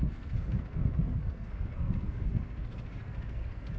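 Wind buffeting the microphone: a low, uneven rumble that swells and dips.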